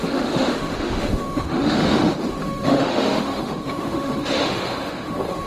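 Snowboard sliding and scraping over groomed snow, a rough rushing noise that swells and eases with the turns, mixed with wind buffeting the camera's microphone.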